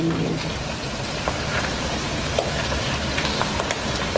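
Stir-fried vegetables and chicken sizzling steadily in a hot, thin kadhai over a high flame, with scattered light ticks as boiled rice is tipped in from a steel bowl.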